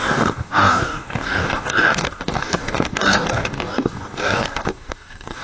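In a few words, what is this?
breathing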